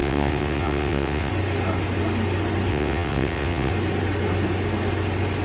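Steady low hum with an even rush of air noise over it, from a running air-moving appliance.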